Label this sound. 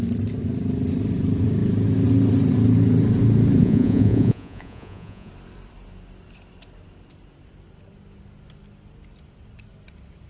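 vehicle engine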